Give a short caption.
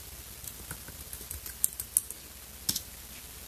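Laptop keyboard typing on a MacBook Air: scattered single keystrokes, some louder than others.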